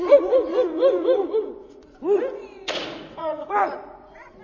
Laâssilat, Maroc - Enfants jouant à faire des bruits danimaux dans une citerne
Ce son a été enregistré à Laâssilat dans une vieille citerne de ciment. Nous avons fait des percussions avec Ahmed, Mohamed, Hamouda, Aimane, Yahya, Abdeslam, Amine, Amine et Omar et des sons de loup, des sons d'âne, des sons de chevaux et des sons de chiens.
Son enregistré par Amine, Chahine et Omar.
Hada sawt kan fi Laâssilat ou kouna 3la bouta ou tebelna ou drebna. Kano Ahmed, Mohamed, Hamouda, Aimane, Yahya, Abdeslam, Amine, Amine wa Omar. Wa derna sawt diab, sawt hamir, sawt hissan, wa sawt kilab.
cercle de Bouskoura, Province Nouaceur إقليم النواصر, Casablanca-Settat ⵜⵉⴳⵎⵉ ⵜⵓⵎⵍⵉⵍⵜ-ⵙⵟⵟⴰⵜ الدار البيضاء-سطات